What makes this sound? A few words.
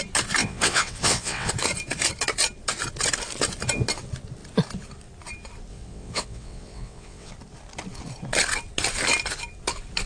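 clinking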